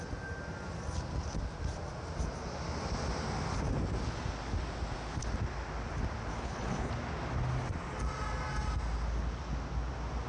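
Steady low rumble of wind buffeting a phone microphone over outdoor city noise, with a few soft knocks.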